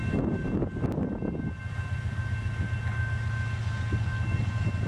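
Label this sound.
diesel locomotive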